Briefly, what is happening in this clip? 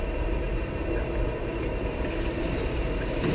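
Steady low rumble.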